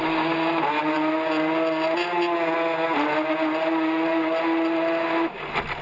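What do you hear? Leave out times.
RC speed boat's motor whining at full throttle, heard from on board with water rushing along the hull.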